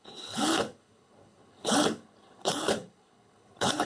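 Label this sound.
cordless drill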